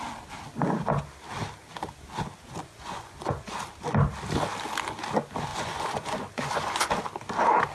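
Aerated, bubble-filled slime being pressed and kneaded by hand in a plastic bowl, giving irregular clicks and pops as the air pockets squash and burst. The loudest snap comes about four seconds in.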